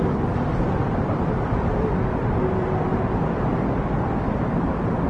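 Steady low rumble of distant city road traffic, unchanging in level, with no distinct events standing out.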